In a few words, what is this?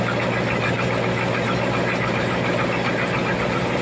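band sawmill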